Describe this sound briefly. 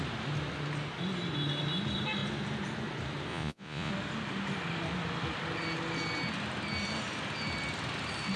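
Road traffic: motorbikes and a truck passing along a town road.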